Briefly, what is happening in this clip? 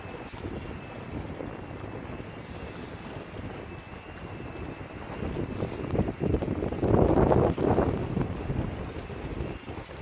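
Wind buffeting the microphone over the wash of choppy river water.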